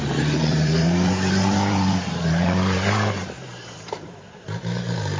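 Mitsubishi Pajero off-road vehicle's engine revving hard in long rising pulls as it climbs a steep dirt slope. The revs drop off sharply about three and a half seconds in, then come back in two short blips near the end.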